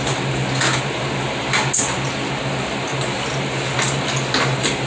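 A few short, sharp clicks and snaps from eating snow crab legs: shell and meat being handled, over a steady low hum.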